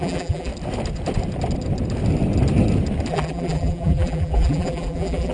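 Mountain bike rolling fast over a dirt trail: tyres on dirt and loose gravel with the bike rattling and clicking over the bumps, and one sharp knock about three and a half seconds in.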